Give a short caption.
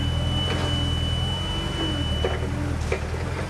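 Forklift running.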